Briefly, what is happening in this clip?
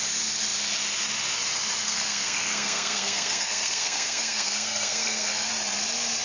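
International 966 pro stock pulling tractor's turbocharged diesel engine at full throttle under heavy load as it drags the sled, a steady, loud roar whose pitch wavers slightly.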